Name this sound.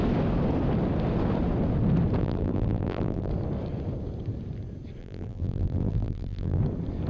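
wind noise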